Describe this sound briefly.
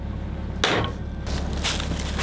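A steady low rumble with footsteps rustling through dry fallen leaves and a few light knocks.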